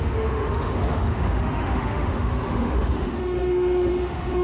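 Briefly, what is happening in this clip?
Hiroshima Electric Railway tram, the articulated car 3908, rumbling along street-running track among road traffic.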